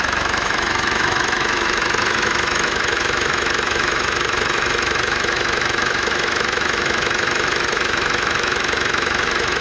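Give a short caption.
Mitsubishi MQ Triton's 2.4-litre 4N15 turbo-diesel engine idling steadily with the usual diesel clatter.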